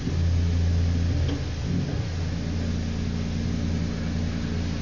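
Compton polyphone, the organ's pedal bass unit, sounding a low held note up close: a deep, steady rumbling tone that swells slightly in the first couple of seconds and then holds.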